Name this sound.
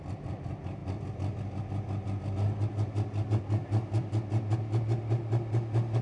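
tractor engine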